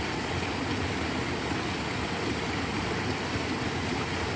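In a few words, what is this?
stream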